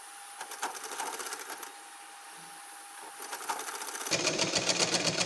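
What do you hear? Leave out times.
Domestic sewing machine stitching fabric in five short runs, stopping and starting.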